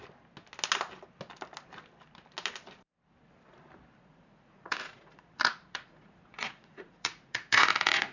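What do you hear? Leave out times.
Thick glossy slime pressed and squeezed by hand, giving clusters of sticky pops and clicks.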